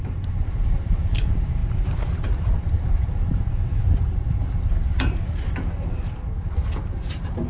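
A steady low rumble under a handful of short, sharp metallic clicks from the trailer winch hook and strap as they are worked free of the boat's bow eye.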